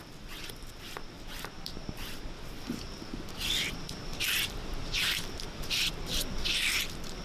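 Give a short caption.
Stone roller grinding ginger and garlic on a flat stone grinding slab (ammikkallu), making repeated rasping strokes.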